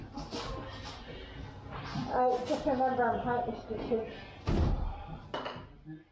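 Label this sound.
boat roof panel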